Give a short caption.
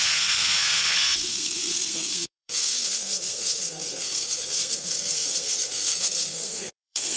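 Steady sizzling and hissing of cooking: pieces of fat frying in a metal pot and a pressure cooker on a fire venting steam. The hiss stops dead for three short gaps where separate clips are joined.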